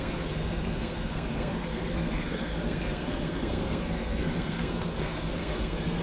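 A rotating bakery oven for flatbread running: a steady rushing noise with a low hum underneath.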